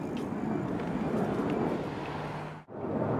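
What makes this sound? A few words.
jet aircraft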